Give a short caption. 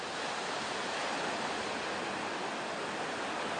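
Surf breaking on a sandy beach.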